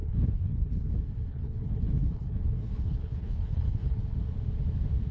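Wind buffeting the microphone of a bicycle rider moving at speed: a steady low rumble without breaks.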